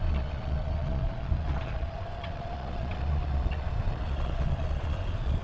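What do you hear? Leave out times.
Wind on the helmet or handlebar camera's microphone and road rumble from a Brompton folding bike riding along, a dense low rumble throughout.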